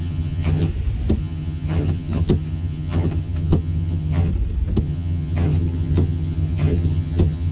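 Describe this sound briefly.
Heavy rain striking a car's windshield and roof, heard from inside the cabin as many scattered sharp taps over a steady low rumble of tyres on the wet freeway.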